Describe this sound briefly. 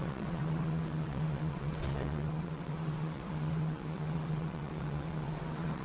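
Montreal Metro Azur rubber-tyred subway train running through a tunnel, heard from inside the car.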